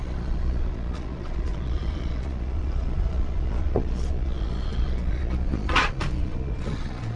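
A steady low mechanical hum inside the Snobear's cabin, with scattered light knocks and clatter of gear being handled and a short rustle about two-thirds of the way through.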